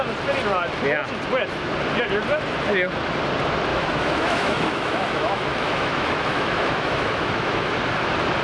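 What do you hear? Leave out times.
Steady rush of whitewater churning below a dam spillway, with a few faint voices mixed in.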